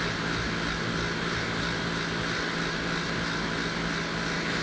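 Steady outdoor background hum and hiss with a constant low tone and no distinct events, of the kind a distant engine makes.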